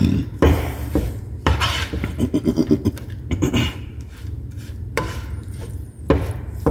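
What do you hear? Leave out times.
Black slotted spatula stirring and scraping egg fried rice around a nonstick frying pan, with irregular scrapes and knocks against the pan over a steady low hum.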